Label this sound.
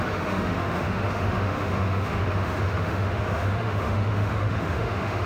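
tractor engine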